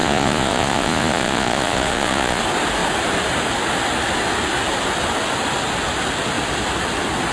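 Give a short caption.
Small waves breaking and washing up a sandy beach: a steady rush of surf that swells and eases gently.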